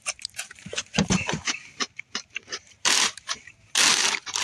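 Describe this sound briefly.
Dry toast-crunch cereal squares crunching in a series of separate crackling bursts.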